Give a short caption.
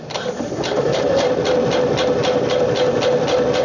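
Brother Innov-is computerized sewing machine stitching through folded vinyl faux leather, with a fast, even needle rhythm over the motor's whine.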